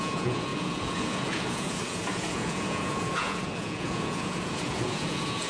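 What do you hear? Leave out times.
Automatic kitchen towel roll packing machine and its conveyors running: a steady mechanical din with a constant whine and irregular clacks and knocks.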